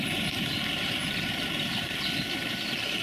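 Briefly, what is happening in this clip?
Distant M44 Bobo diesel locomotive running with a steady low rumble as it approaches.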